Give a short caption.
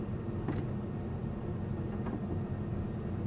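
Scattered light metallic clicks and knocks as a TRZ manual brake master cylinder on its adapter plate is handled and set against a car's firewall, over a steady low droning hum.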